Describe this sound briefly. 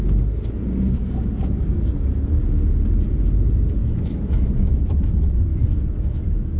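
Fiat Ducato camper van engine and road noise, heard from inside the cab.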